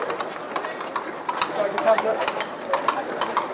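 Footsteps of a crowd of runners on a wet road, a dense, irregular stream of quick footfalls, with voices talking in the background.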